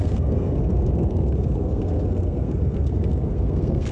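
A loud, steady low rumbling roar under the wildfire footage, heaviest in the deep bass. The higher hiss drops out about half a second in, leaving mostly the low rumble.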